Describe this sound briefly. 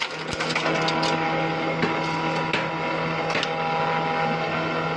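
Small grass chopper (chaff cutter) running at a steady speed with a constant hum.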